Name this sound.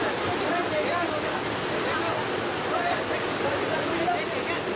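waterfall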